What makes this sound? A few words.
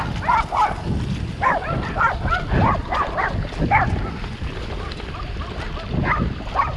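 dog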